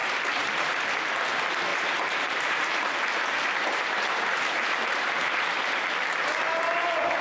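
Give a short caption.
Concert audience applauding steadily: dense, even clapping from a large crowd at the close of a symphony performance.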